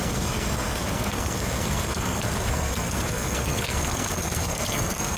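A garden fountain's water splashing steadily, an even rain-like patter.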